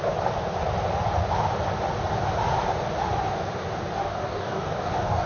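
Wind blowing steadily across a camcorder microphone: a continuous rushing noise with a low rumble underneath.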